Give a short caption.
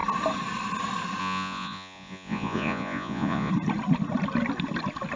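Scuba diver's regulator breathing, heard underwater.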